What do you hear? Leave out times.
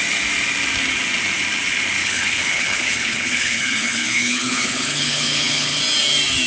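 Angle grinder with a cutoff wheel cutting through steel frame metal, a steady high grinding hiss whose pitch wavers as the wheel is loaded.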